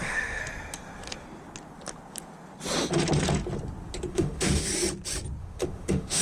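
Hand tools and metal parts of an oxygen concentrator clicking and clattering as fasteners are worked loose. The short knocks are irregular and come thicker from about halfway through.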